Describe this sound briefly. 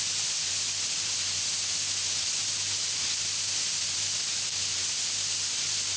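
Steady, unbroken hiss of recording noise, strongest in the upper range, with a low hum underneath.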